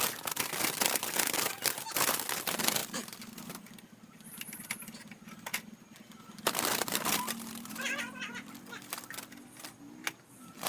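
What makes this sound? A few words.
cage door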